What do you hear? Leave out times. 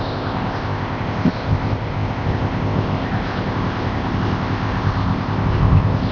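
Steady street traffic noise, a continuous rush of passing vehicles.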